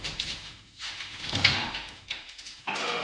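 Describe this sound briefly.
Hyacinth macaw lying on its back at play, giving harsh calls in short, irregular bursts.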